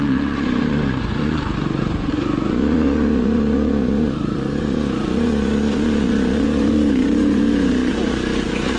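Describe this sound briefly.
Dirt bike engine running under load on a rough, rocky climb, its pitch rising and falling with the throttle.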